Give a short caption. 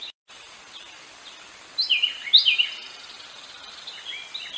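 Songbirds singing.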